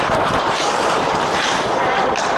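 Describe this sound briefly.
Ice hockey play on the rink: a steady hiss of skates and arena noise.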